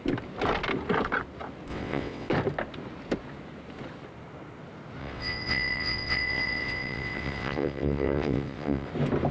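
A few clicks and a sharp knock, then a bicycle bell ringing steadily for about two seconds, followed by clunks and rattles of a car door being opened.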